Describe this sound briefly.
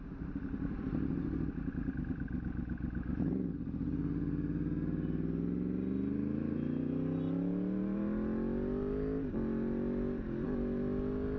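Yamaha R1's inline-four engine heard from the saddle while riding.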